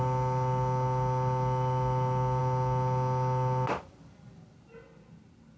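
A small speaker playing a steady 127 Hz test tone from a phone frequency-generator app: a low hum with a buzzy edge. It cuts off with a click about three and a half seconds in, leaving only faint room sound.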